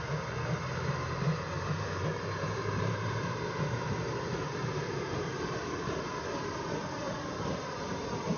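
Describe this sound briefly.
A train running on the rails.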